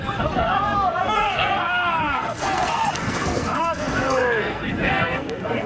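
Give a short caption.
Several men's voices shouting over one another in short rising-and-falling calls, with no clear words: rugby players calling out around a ruck.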